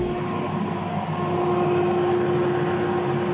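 Tefal Easy Fry & Grill air fryer running while it cooks: its fan gives a steady whirring hum with a constant mid-pitched tone.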